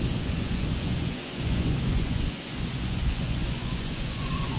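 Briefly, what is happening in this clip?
Heavy rain pouring onto a concrete courtyard, a steady hiss, under a low rumble that swells and drops away several times.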